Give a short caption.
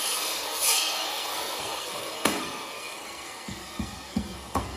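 A steady power-tool whir with a few sharp knocks while laminate panels are being fixed to a wall.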